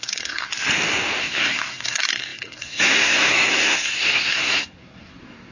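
Aerosol spray paint can spraying in two hissing bursts, the second a steady spray of about two seconds that stops suddenly.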